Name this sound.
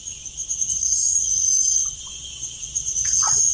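insects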